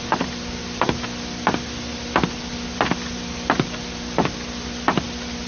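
Steady, evenly spaced ticking, about three ticks every two seconds, each a quick double click, over a faint low hum.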